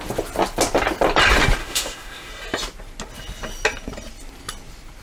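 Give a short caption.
Scattered metal clinks and knocks as the lower unit of an old Evinrude 18 hp outboard is worked loose from the exhaust housing and lifted away.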